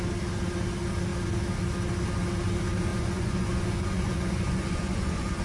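Combine harvester running, heard from inside the cab: a steady, low engine and machinery drone with a constant hum.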